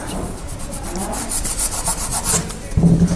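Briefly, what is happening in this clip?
Marker pen rubbing across a whiteboard in a quick run of short strokes as words are written.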